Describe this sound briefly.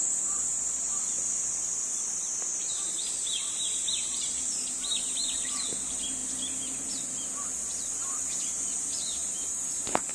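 A steady high-pitched chorus of insects.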